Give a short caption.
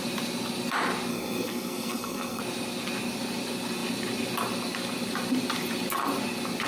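Hard plastic clicking and clattering from a circular ball-track cat toy as kittens bat at it and the ball inside. It comes in short irregular bursts.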